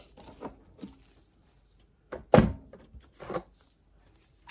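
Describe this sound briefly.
Clinks and knocks of small hard objects being handled and set down on a wooden workbench.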